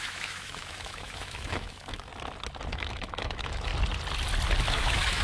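Water pouring out of a plastic bag of live crawfish through a mesh landing net and splashing onto grass. The pour grows heavier about four seconds in.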